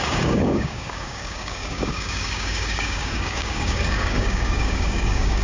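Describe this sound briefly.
Vintage Mercedes-Benz sedan's engine idling steadily through its twin exhaust, running again after sitting unstarted for seven years.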